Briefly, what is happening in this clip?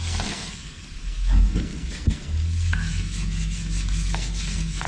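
Paint roller rubbing over a wall in repeated strokes, and rolled back and forth in a paint tray to reload. A few sharp knocks fall among the strokes.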